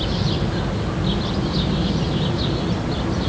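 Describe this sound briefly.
Dense, irregular high-pitched chirping that keeps on throughout, over a steady low hum and hiss.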